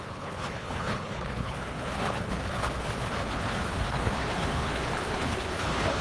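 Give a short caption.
4x4 vehicles wading through a shallow river ford: water splashing and sloshing around the wheels, with wind on the microphone.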